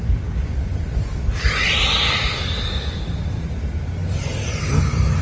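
A person breathing out long and audibly about a second in, as he threads one arm under the body in a yoga twist, with a fainter breath near the end, over a steady low background rumble.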